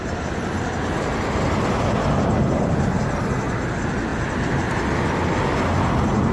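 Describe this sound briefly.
Road traffic: several cars passing one after another, the noise swelling and fading with each pass.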